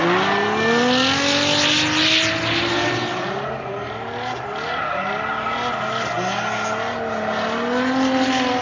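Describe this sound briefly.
Drift cars sliding sideways, engines revving up in short rising sweeps one after another as the throttle is worked, with tyres squealing.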